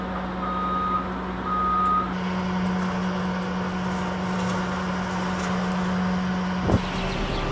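A vehicle's reversing alarm beeps three times, about once a second, over a steady low engine drone, then stops about two seconds in. The drone carries on, and a single sharp knock comes near the end.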